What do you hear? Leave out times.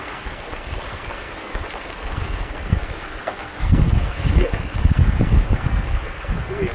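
Small mountain creek trickling steadily.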